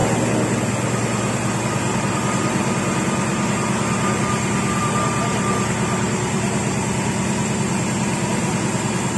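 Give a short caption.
Chainsaw engine running at a steady speed, with a steady high hiss above it.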